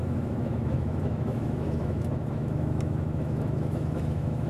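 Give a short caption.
Series 85 diesel railcar's Cummins diesel engines running steadily under power as the train travels, heard from the cab with wheel and rail noise.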